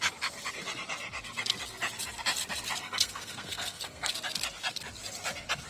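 A dog panting close by, tired out from play, in quick irregular breaths with scattered scuffing clicks.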